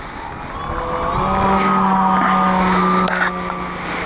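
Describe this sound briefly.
Electric RC plane's brushless motor (RC Timer 1150kv with a 9x4 propeller) whining overhead.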